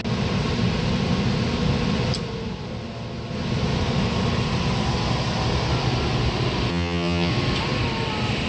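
Steady machine and air noise from a running Liebert humidifier unit, mostly a low rumble with a hiss over it; the hiss fades briefly about two and a half seconds in.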